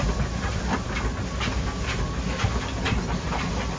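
A Canary mastiff panting as it walks on a motorized dog treadmill, its paws padding on the belt with faint, uneven steps a few times a second.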